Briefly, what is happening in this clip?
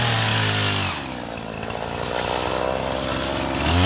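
Gas chainsaw felling a large pine: the engine is revved up and down several times.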